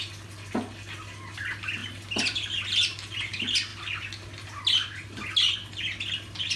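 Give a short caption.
Budgerigars chattering: a continuous run of short warbling chirps and squawks, with a sharp click here and there.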